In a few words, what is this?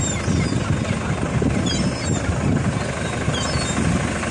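tractor engine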